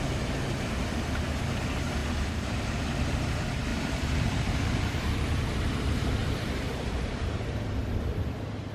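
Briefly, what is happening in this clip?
Steady rush of water spilling over a small cascade and running down a shallow stone fountain channel, with a low wavering rumble underneath.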